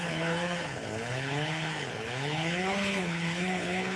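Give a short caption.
Chainsaw cutting through a tree trunk. Its engine pitch repeatedly sags as the chain bites into the wood and climbs back as it frees up, many times over.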